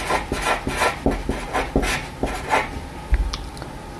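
Sharpie permanent marker writing on paper: a faint run of short, quick strokes that thins out near the end.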